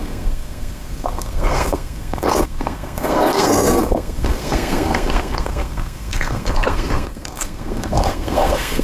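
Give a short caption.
A person biting and chewing a slice of pizza close to the microphone.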